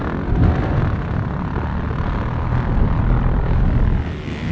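Motocross bike engine running hard on a dirt track, a steady loud drone that swells near the end.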